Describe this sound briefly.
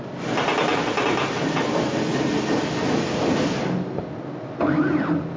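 Bridge laser machinery moving the laser head over the embroidery hoop.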